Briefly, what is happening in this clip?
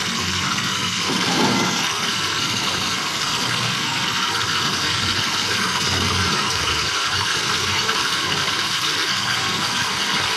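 Tap water running steadily into a metal plate as rice is washed in it by hand.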